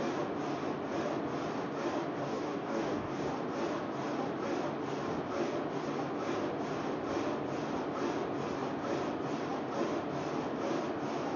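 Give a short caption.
Focus Alpha-Jet A2 UV printer running a print on a mug in its rotary jig: steady mechanical noise of the print-head carriage traversing the rails.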